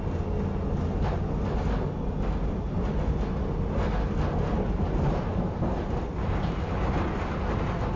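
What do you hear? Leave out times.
Tram running along its track, with steady wheel-on-rail rumble and scattered sharp clicks from rail joints and points.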